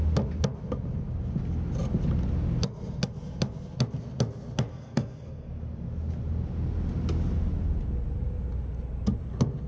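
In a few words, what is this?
hammer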